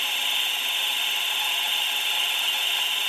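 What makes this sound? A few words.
metal lathe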